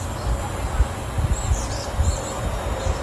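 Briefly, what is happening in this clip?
Outdoor ambience.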